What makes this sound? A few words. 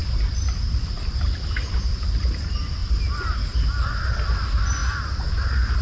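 bird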